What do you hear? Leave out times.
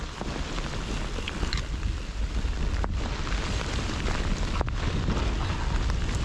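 Nukeproof Mega mountain bike descending a wet dirt trail at speed.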